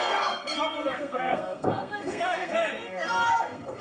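Several people's voices talking over one another, with no clear sound besides speech.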